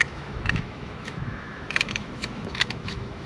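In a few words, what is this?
tent poles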